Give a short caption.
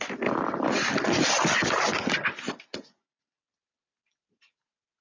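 A dog moving about right against the microphone: a short tap.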